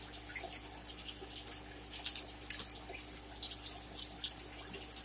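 Wet eating sounds of a person chewing seafood étouffée, with small sharp clicks and smacks scattered a few times a second over a steady low hum.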